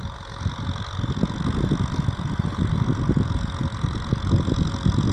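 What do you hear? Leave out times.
Kubota M6040 SU tractor's diesel engine running steadily as it pulls a plough through the soil.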